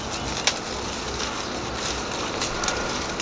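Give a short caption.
Mango leaves rustling and fruit stems snapping as raw mangoes are picked by hand from the tree, with a few short sharp snaps.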